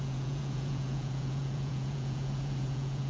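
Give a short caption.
Helicopter in cruising flight heard from inside the passenger cabin: a loud, steady drone of rotor and engine noise with a strong unbroken low hum.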